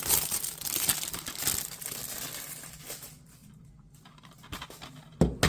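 Cellophane shrink-wrap crinkling and tearing as it is peeled off a DVD case for about three and a half seconds, then two sharp plastic clicks near the end as the case is snapped open.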